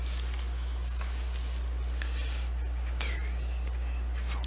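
A marker drawing short tick marks on paper: a few brief, faint scratches, over a low steady hum.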